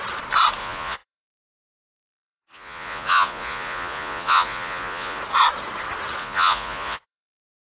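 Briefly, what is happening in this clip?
Egyptian goose calling.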